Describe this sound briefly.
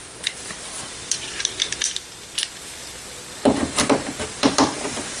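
Scattered small clicks and light rattles of a screw tool and the machine's plastic housing being handled as an oval head screw is turned out of a Jura ENA 4 espresso machine with an oval head key.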